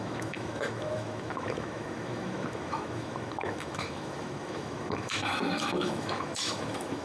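A person drinking water from a glass, with small wet sips, swallows and mouth clicks. Louder clicks come between about four and a half and six and a half seconds in.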